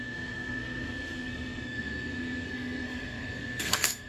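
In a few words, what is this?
welder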